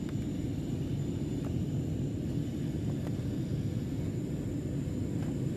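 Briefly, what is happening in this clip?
Steady cabin noise inside a jet airliner in flight: a loud, even low rumble of engines and airflow, with a thin high steady whine over it.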